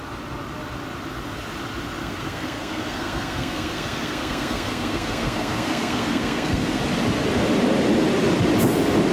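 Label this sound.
train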